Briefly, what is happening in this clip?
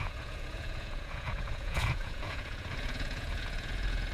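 Husqvarna 701 Enduro's single-cylinder engine running under way off-road, heard from onboard.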